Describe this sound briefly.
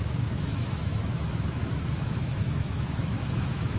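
Steady low rumble of road traffic and engines, even throughout.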